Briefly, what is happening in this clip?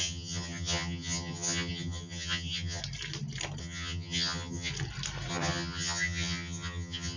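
A soft, fluffy foam squishy squeezed and kneaded in the hands, making a dense, wet squelching with many small crackles throughout.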